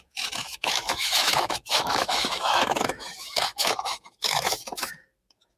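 Scissors cutting through folded black paper: a run of irregular snips and rasping strokes that stops about four and a half seconds in.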